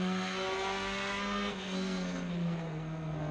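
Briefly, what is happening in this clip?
Four-cylinder Mini Stock race car engine at racing speed, heard from inside the cockpit. The revs climb slowly.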